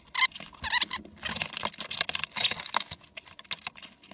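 A fabric playmat being pulled up and moved aside by hand, giving rustling and a string of light taps and clicks, busiest in the first second or so.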